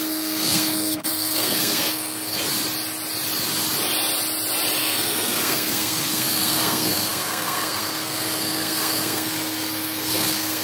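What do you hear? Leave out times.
Water spraying from a hose trigger nozzle onto a car's bodywork and glass, a steady hiss.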